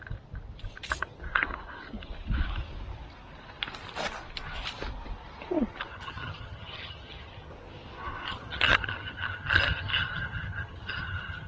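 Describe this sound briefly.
Black sunflower seeds rattling and crackling as a hand scoops a handful from a cloth pouch, with scattered clicks and fabric rustling over a low rumble.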